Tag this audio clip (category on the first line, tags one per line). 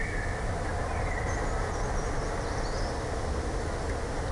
Soundscapes > Nature
natural-soundscape
alice-holt-forest
soundscape
phenological-recording
raspberry-pi
meadow
nature
field-recording